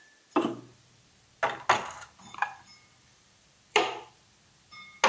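Cut-crystal glassware clinking lightly as pieces are handled and set down on a tray: several separate short knocks, a few of them followed by a brief glassy ring.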